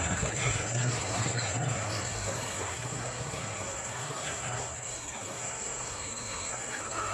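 Natural ambience: a steady high-pitched insect drone, with a short, thin bird call repeating about once a second over a low background rumble.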